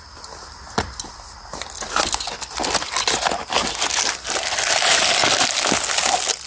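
A cardboard box being opened, with a few sharp taps in the first couple of seconds, then a plastic bag crinkling steadily as the handcuffs wrapped in it are drawn out of the box; the crinkling stops abruptly near the end.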